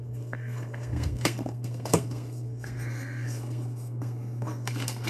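Cardboard shipping box being opened by hand: flaps scraping and rustling, with a few sharp cardboard clicks, over a steady low hum.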